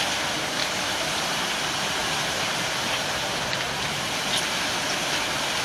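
Steady rush of water flowing past a concrete weir, an even unbroken noise, with a few faint light ticks over it.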